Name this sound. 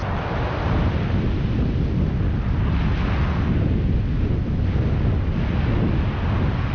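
ocean waves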